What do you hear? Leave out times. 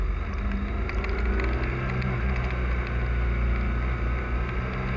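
Motorcycle engine running under way, its pitch rising and falling again and again, over a steady low rumble of wind on the microphone.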